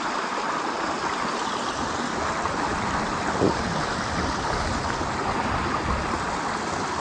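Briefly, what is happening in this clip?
Small rocky pocketwater stream rushing steadily over stones below.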